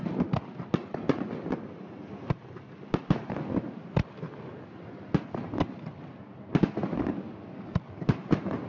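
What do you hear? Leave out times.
Aerial fireworks shells bursting in steady succession: a dense run of sharp bangs and crackles, with low booms rumbling between them.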